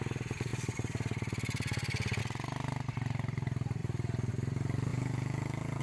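An engine running steadily and loud, with a fast, even pulse throughout.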